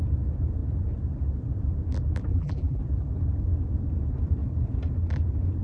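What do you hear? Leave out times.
Car interior noise while driving slowly: a steady low rumble of engine and tyres heard from inside the cabin, with a few short clicks and hisses.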